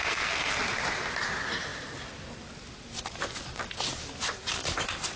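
Applause dying away, then a table tennis rally: the ball clicking sharply off the bats and table in a quick, irregular run of ticks through the last two and a half seconds.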